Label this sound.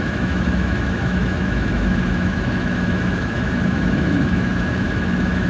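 car engine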